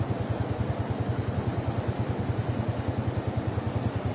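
Floodwater of a swollen river rushing as a steady, even noise, with a rapid, regular low throbbing underneath.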